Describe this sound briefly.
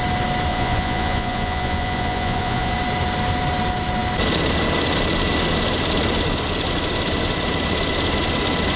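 Helicopter running, with a heavy low rumble and a steady high turbine whine. The sound changes abruptly several times.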